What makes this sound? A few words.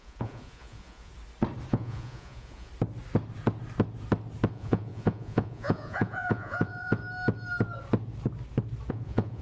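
cleaver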